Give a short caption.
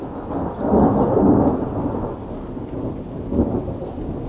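Thunder during a rainstorm.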